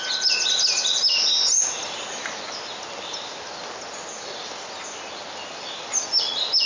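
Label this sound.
bird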